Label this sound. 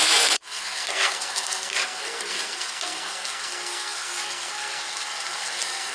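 hiss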